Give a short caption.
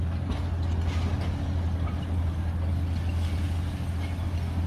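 Long-reach demolition excavator's diesel engine running steadily as its arm breaks into the damaged building, with concrete and rubble crackling and falling.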